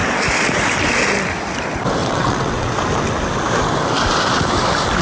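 Ocean surf breaking and rushing around a swimmer, heard close up with the microphone just above the water, coming in surges, with wind on the microphone.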